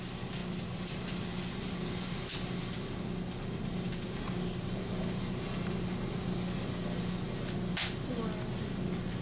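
Sugar, sulfuric acid and potassium chlorate burning violently in a frying pan: a steady, loud sizzle like food frying, with a few sharp cracks. A steady low hum runs underneath.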